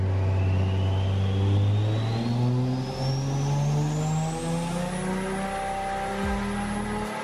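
Toyota JZX100 Mark II's single-turbo 1JZ straight-six on a dyno pull, revs climbing with a rising turbo whistle that levels off at a high pitch about four and a half seconds in.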